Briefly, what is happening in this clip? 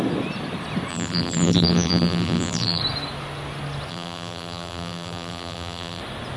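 Embraer 195 jet airliner slowing on the runway after touchdown.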